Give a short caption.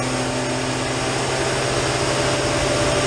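Ford Focus ST170's 2.0-litre four-cylinder, running on individual throttle bodies, idling steadily on a rolling-road dyno.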